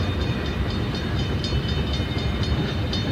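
A freight train of tank cars rolling past with a steady rumble. Over it a railroad crossing bell rings quickly, about five strikes a second.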